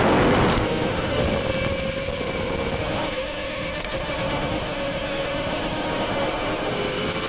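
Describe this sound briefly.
An FPV aircraft's electric motor whines steadily through heavy noise, as heard over the video link's onboard audio.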